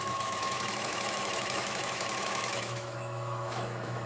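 1950s Singer 31-15 industrial sewing machine stitching rapidly through two layers of cotton fabric, then stopping about three seconds in. Its industrial motor keeps humming steadily under the stitching and after it stops.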